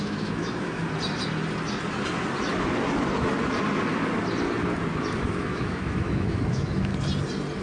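Birds chirping in short scattered calls over steady outdoor ambience, with a broad rushing noise that swells and fades about two and a half to three and a half seconds in.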